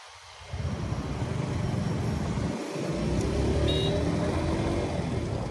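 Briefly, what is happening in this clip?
Sport motorcycle engine accelerating away from a near standstill, its pitch rising as it revs, with wind rumble on the helmet-mounted phone.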